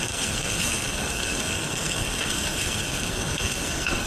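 Breadcrumbed pollock pieces frying in hot oil in a frying pan, a steady quiet sizzle. A couple of light clicks of metal tongs near the end.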